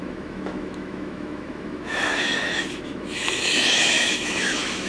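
A failed finger-whistle attempt: two breathy blows of air past fingers held in the lips, about two seconds in and again about a second later, the second one longer. They are mostly rushing air, with only a faint thin whistle tone in them.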